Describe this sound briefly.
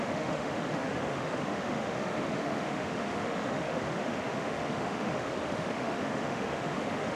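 Steady, even rushing noise with no distinct events.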